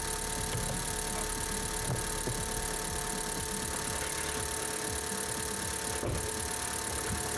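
Car engine idling steadily just after a cold start at about minus 20 °C, the nearly flat battery boosted by a jump starter pack. A single sharp knock is heard about two-thirds of the way through, with a few fainter clicks.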